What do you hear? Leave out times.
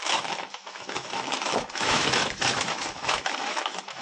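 A plastic Priority Mail mailer bag crinkling and rustling as it is handled and dug into.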